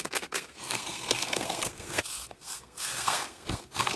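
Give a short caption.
Slime worked by hand: scattered sharp pops and clicks as a soft white slime is stretched and squeezed.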